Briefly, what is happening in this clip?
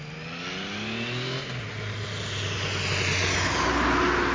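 A motor vehicle's engine speeding up.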